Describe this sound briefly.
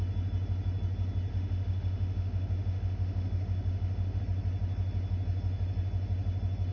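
An engine idling steadily close by, with a loud, even low throb.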